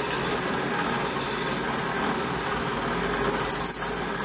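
Bench pillar drill running steadily, a small twist bit cutting through a soft copper boiler barrel. There are a few louder, sharper moments near the end.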